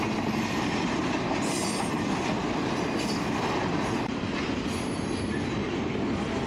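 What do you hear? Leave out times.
Double-stack container train passing at close range: a steady rumble and clatter of wheels on the rails, with scattered brief high-pitched wheel squeals.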